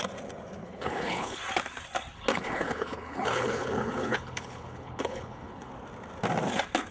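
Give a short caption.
Skateboard wheels rolling on concrete, with sharp clacks as the board pops and lands on tricks.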